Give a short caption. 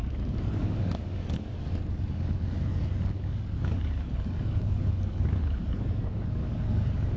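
Motorcycle engine running at slow parade pace, a steady low rumble heard from aboard a cruiser motorcycle, with a few brief clicks.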